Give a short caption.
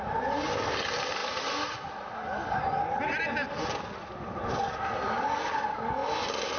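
BMW E36 drift car's engine revving up and dropping back again and again through a drift run, with its tyres skidding and squealing in long stretches.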